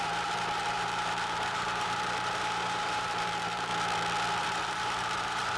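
Honda Interceptor 700's V4 engine running at a steady cruising speed under way, with a constant whine over wind and road noise.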